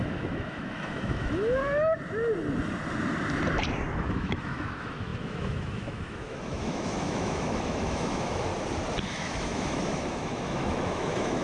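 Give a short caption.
Whitewater rapids rushing and crashing around a kayak, heard from a camera mounted on the boat, with wind buffeting the microphone.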